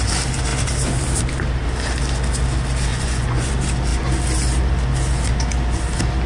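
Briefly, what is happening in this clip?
Close-up chewing of a mouthful of crispy fried chicken sandwich: irregular crunching and wet, squishy mouth sounds with scattered clicks, over a steady low hum.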